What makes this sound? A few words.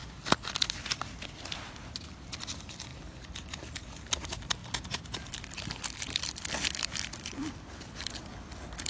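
plastic bag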